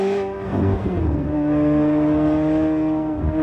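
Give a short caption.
McLaren 750S's 4.0-litre twin-turbocharged V8 under acceleration on track.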